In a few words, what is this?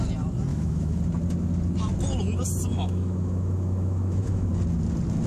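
car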